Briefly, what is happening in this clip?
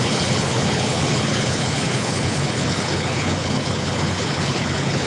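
Steady jet engine noise with a low rumble from a four-engine Boeing 747 taxiing at low power.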